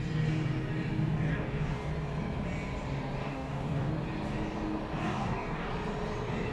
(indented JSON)
{
  "title": "Delancey St, New York, NY, USA - Fast car, fast train",
  "date": "2021-05-07 11:00:00",
  "description": "Recording made inside Delancey Street/Essex Street station.\nA man is singing the \"Fast Car\" while the F train approaches.",
  "latitude": "40.72",
  "longitude": "-73.99",
  "altitude": "10",
  "timezone": "America/New_York"
}